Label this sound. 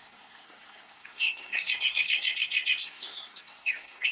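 nightingale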